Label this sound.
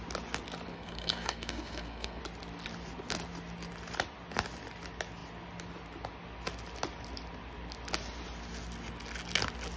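plastic wrap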